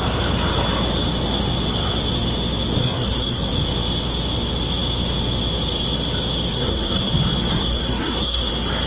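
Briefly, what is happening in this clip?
Beer trickling from a draft keg faucet into a glass in a thin, slow stream, the keg's CO2 pressure running low. A steady high-pitched whine sits under it throughout.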